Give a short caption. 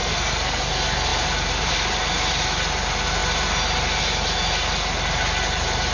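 US Coast Guard MH-65 Dolphin twin-turbine helicopter running on the ground with its rotors turning: a steady high turbine whine over the rotor noise.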